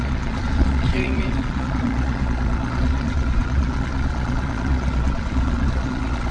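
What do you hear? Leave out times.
Bass boat's outboard motor running under way, a steady drone with wind and water noise.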